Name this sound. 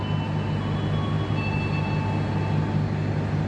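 whistle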